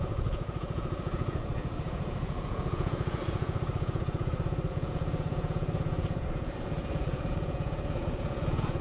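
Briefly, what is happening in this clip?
A vehicle on the move: steady engine and road noise with a deep rumble.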